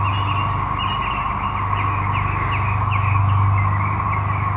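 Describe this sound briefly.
Chorus of cicadas droning steadily and evenly.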